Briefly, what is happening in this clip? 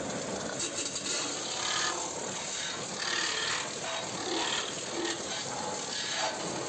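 Belt-driven metal-spinning lathe running while a long lever tool is forced against a spinning sheet-metal disc, shaping it into a mortar pan: a steady grinding hiss of tool on metal, with short squeals.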